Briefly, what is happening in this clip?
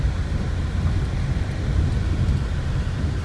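Car driving on an unpaved gravel road, heard from inside the cabin: a steady low rumble of tyres and engine with road noise.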